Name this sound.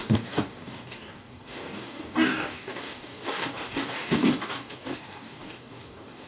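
packaging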